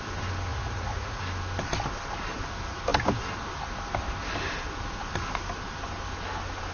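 Scattered clicks of a computer mouse, a second or so apart, over a faint low hum.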